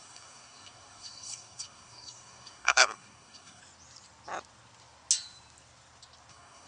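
A pet macaw close by gives three short, loud squawks, the loudest about two and a half seconds in, over faint chirping of small birds.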